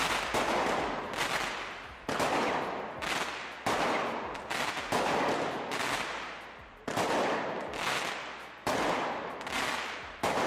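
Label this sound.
firework battery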